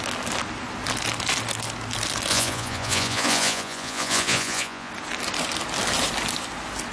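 Plastic mailer bag crinkling as hands handle and open it, then a shell jacket rustling as it is pulled out, in irregular crackles with no steady rhythm.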